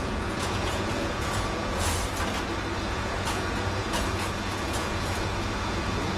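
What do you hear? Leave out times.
Busy street ambience: steady traffic noise mixed with voices.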